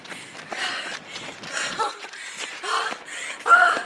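Jogging footsteps on a rubber running track with hard, tired breathing, ending in a loud voiced gasp near the end as the runner gives out.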